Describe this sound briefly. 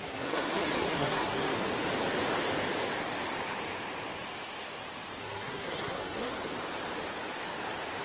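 Small sea waves breaking on a gravel-and-sand beach.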